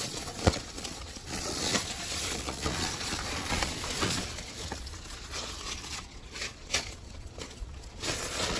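Plastic bags, wrapping paper and packaging rustling and crinkling as a gloved hand rummages through trash in a dumpster, with a few sharp clicks and knocks, the loudest about half a second in.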